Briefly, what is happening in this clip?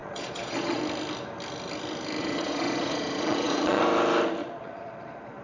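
Wood lathe running while a turning tool cuts into the spinning wood.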